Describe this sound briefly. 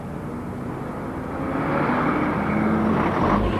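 Car engines running in slow traffic, a steady low hum.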